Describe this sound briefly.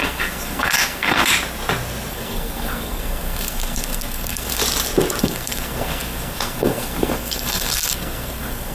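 Plastic cat-food bag rustling and crinkling as it is handled, in short scattered crinkles and clicks rather than one continuous rustle.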